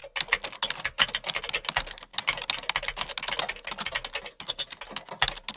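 Computer keyboard being typed on: fast, continuous clicking of keystrokes, many a second without a real break.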